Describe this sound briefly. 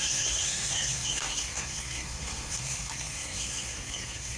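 MN90 RC off-road truck's small electric motor and gears whining as it drives off through grass, growing fainter as it moves away, with a few sharp clicks along the way.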